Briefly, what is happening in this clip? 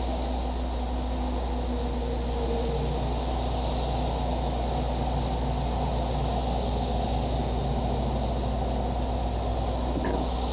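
Steady low hum and hiss of background noise.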